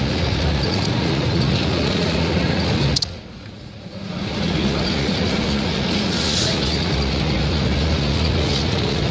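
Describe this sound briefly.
City bus engine and road noise heard from inside the cabin while the bus drives along.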